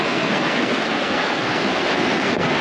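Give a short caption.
Small waves washing onto the beach.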